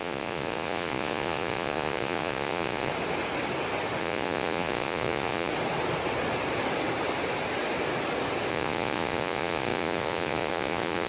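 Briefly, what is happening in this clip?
A fast, shallow mountain river rushing over stones: a steady, full rush of water.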